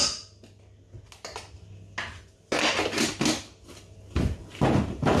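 Kitchen handling noises: a plastic spice jar and cooking utensils clinking and knocking over a pot. A sharp clink right at the start, then scattered short knocks, with the loudest bumps near the end.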